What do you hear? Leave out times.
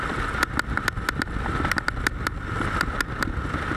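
Motorcycle running on the road, heard from on board: a steady mix of engine and rushing wind.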